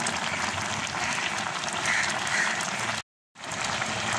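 Pot of pigeon peas in thin coconut milk boiling hard, a steady bubbling hiss as the liquid cooks down. It cuts out for a moment a little over three seconds in.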